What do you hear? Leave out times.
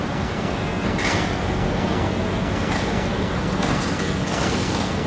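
Heavy dump truck's diesel engine running as the truck drives slowly away, a steady low engine hum.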